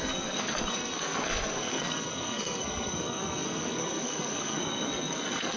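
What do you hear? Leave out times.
River rapids rushing steadily.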